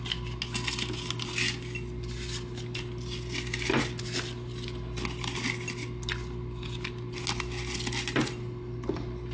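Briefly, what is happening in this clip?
Paper dollar bills being handled and rustled as a small stack is picked up from a desk and stuffed into a glass gumball-machine jar, with a few sharp clicks and taps among the rustling. A faint steady hum runs underneath.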